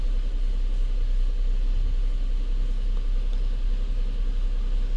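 The 2007 Lincoln MKZ's 3.5-litre V6, warmed up and idling steadily, heard from inside the cabin as a low, even rumble.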